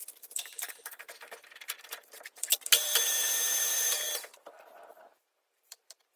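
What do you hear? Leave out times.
A small combination lathe-mill runs in short spells with a steady whine. Between the spells, steel tools clink and tap as a spanner loosens the lathe's tool post and the cutting tool is swapped for a parting tool.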